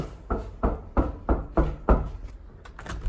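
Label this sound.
door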